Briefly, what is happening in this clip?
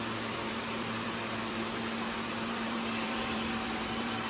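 New York City subway train approaching through the station.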